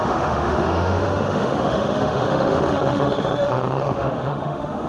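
Scania tractor unit's diesel engine running at low revs as the truck pulls slowly past, its low steady drone rising a little midway and fading near the end.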